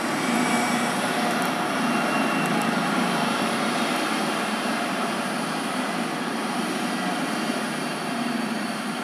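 Medical helicopter running on a rooftop helipad: a steady turbine and rotor noise that slowly gets quieter.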